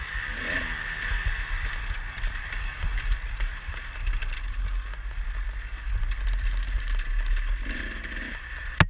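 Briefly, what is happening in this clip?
Dirt bike engine revving up and down with the throttle while riding a rough trail, over a heavy low rumble of wind on the microphone.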